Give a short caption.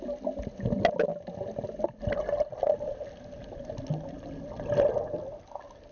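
Muffled water sounds heard underwater: sloshing and gurgling over a steady hum.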